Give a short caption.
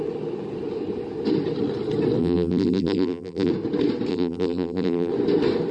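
Dark-ride car rolling along its floor track: a steady low wheel rumble.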